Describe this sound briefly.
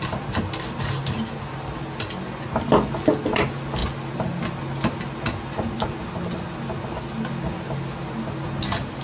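Irregular small metal clicks and clinks of a screwdriver backing out the screws of a graphics card, with a couple of brief rustles from the anti-static bag under it and a steady low hum underneath.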